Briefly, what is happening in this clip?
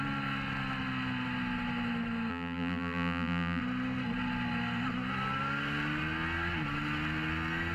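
Suzuki GSX-R600 K4 inline-four sportbike engine with a Werx aftermarket exhaust, heard from on board at track speed. The engine note climbs under acceleration and sinks when the throttle is rolled off, and it drops sharply a few times at gear changes.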